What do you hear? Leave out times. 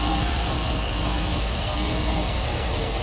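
Crane truck's engine running at raised revs while the truck-mounted crane lifts a root-balled tree.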